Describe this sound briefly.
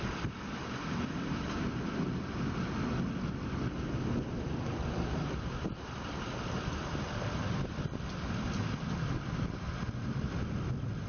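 Steady hiss of rain falling during a summer thunderstorm.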